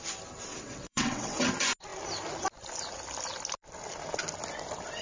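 Water boiling and bubbling in a metal pot of Malabar spinach and pumpkin pieces, heard in short snippets, with a couple of loud knocks or clatters in the first two seconds.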